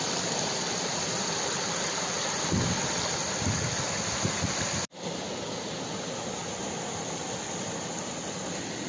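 A fast, muddy mountain stream rushing over rocks, a steady noise with a few low thumps in the first half. It cuts out for a moment about halfway through, then runs on.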